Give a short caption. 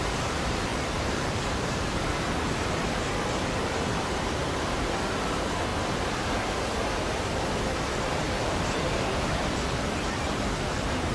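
Hundreds of video soundtracks playing at once, layered so densely that they blur into one steady, loud hiss-like wash of noise with no single sound standing out.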